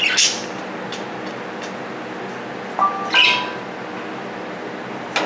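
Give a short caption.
Budgerigars chirping.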